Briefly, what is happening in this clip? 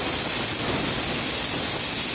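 Pressure cooker whistle.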